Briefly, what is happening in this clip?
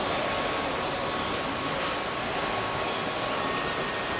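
Steady machinery noise of a car assembly hall, with a faint steady whine.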